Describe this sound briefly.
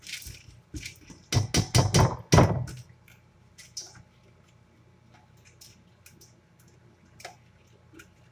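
Washed rice and water being handled and tipped from a plastic container into a stainless steel pot.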